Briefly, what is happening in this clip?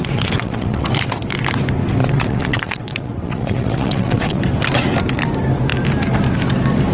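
Drink-mix stick packets rustling and clicking as they are handled and pulled from a shelf display.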